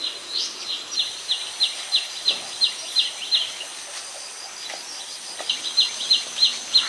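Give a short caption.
Rural outdoor ambience.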